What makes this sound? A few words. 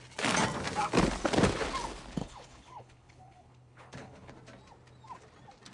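dog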